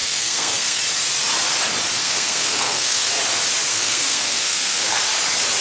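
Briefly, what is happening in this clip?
Compressed air blowing from an air-hose nozzle, a loud steady hiss, as it blasts chaff and seed out of a combine harvester's grain auger troughs, concave and threshing cylinder during a cleanout.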